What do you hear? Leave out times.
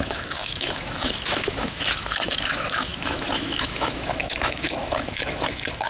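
Close-up eating sounds: a continuous, irregular run of crunching and wet chewing as crisp pounded cucumber salad is bitten and chewed.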